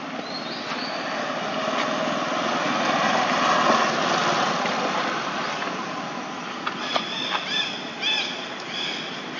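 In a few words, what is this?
animal call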